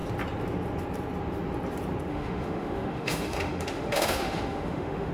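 Wire and taped connector scraping and rustling as a gloved hand works them through a hole in a steel frame rail: two short scrapes, about three and four seconds in, over a steady background hum.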